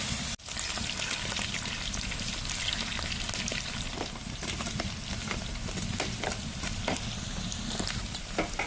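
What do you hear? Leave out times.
Diced lamb liver, heart and kidney sizzling in sheep-tail fat in a large aluminium pan, with a wooden spatula stirring and scraping through the meat.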